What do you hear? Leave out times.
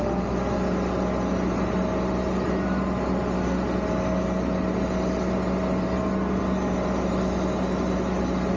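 Zoomlion ZE370E excavator running, its diesel engine steady under a hydraulic whine that rises and falls as the boom moves the mulcher head.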